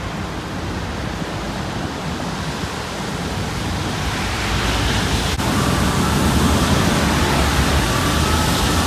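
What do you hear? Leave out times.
Steady outdoor rushing noise of city traffic and the swollen river's flow.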